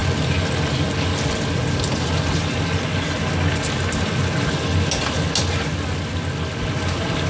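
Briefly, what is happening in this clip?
Chicken, onion and bell pepper sizzling steadily in a pan of sauce on the stove, with a few sharp clicks of a spoon against the pan.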